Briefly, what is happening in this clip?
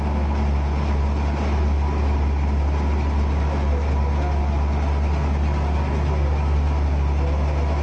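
Machinery of a core-filled snack extrusion line running: a loud, steady low motor drone with a continuous noisy rush on top.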